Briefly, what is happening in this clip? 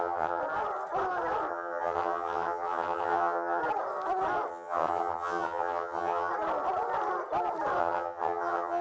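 A pack of bear hounds baying and howling over one another without pause at a black bear treed above them.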